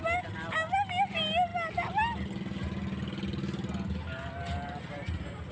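A baby's high-pitched babbling and squeals, bending up and down, for the first half. Then a small motorcycle engine runs past with a steady low hum for about two seconds.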